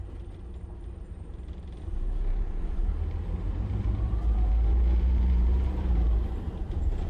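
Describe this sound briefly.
Optare Solo single-deck bus engine heard from inside the passenger saloon, pulling hard up a steep hill with a heavy low drone.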